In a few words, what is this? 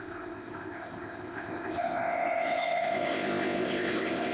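freight train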